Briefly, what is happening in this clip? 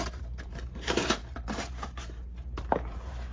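Cardboard booster box being handled and torn open by hand, with several short rustles and scrapes of cardboard and plastic packaging.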